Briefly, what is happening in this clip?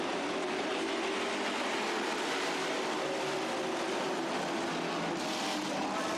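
A pack of dirt-track race trucks running at speed, their engines loud and continuous. The engine pitch wavers up and down as the trucks go through the turns and past.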